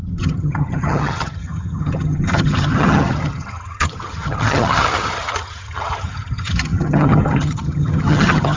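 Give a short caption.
Waves sloshing and slapping against the hull of a small outrigger boat in repeated surges, over a steady low rumble of wind on the microphone.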